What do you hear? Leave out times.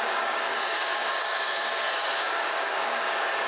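Electric sander running steadily with a motor whine.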